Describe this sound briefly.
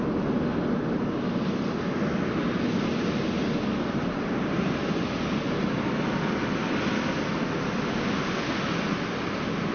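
A Challenger MT875E track tractor's 16.8-litre AGCO Power V12 diesel working under load as it pulls a 34-foot Wishek disk through corn stubble: a loud, steady engine drone mixed with the noise of the tracks and disk blades in the soil.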